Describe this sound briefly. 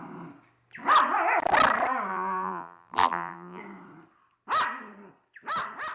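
Small dog barking in rapid, excited bursts, some with a growl, frustrated at a fake bird toy it keeps attacking.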